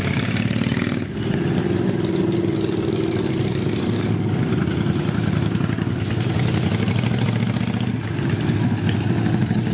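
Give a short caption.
Motorcycle engine running close by at a steady, low idle, its pace shifting slightly a couple of times.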